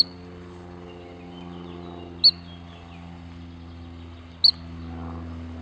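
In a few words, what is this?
bird call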